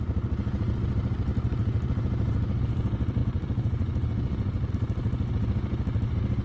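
Yamaha Grizzly 600 ATV's single-cylinder four-stroke engine idling steadily, its firing pulses quick and even.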